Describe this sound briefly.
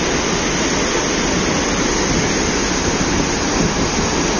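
Large waterfall's steady rush of heavy falling water and spray, an even roar with no break.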